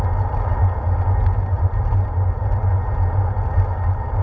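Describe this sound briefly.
Wind and road rumble from a moving bicycle, picked up by a camera mounted on its handlebars.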